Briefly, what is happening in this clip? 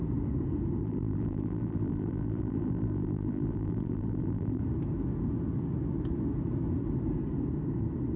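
Steady in-flight cabin noise of a Boeing 737-8200 on its descent, heard from a seat over the wing: a deep, even rumble of airflow and its CFM LEAP-1B engines.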